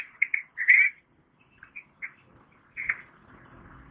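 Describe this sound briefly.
A voice coming through a phone's loudspeaker, thin and tinny, in short broken bursts too muffled to make out as words.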